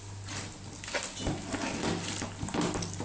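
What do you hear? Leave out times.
Food being worked with kitchen utensils.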